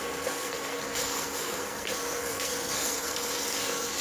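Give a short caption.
Wooden spatula scraping and mashing minced chicken filling in a nonstick pan, with soft strokes over a faint sizzle. A steady low hum runs underneath.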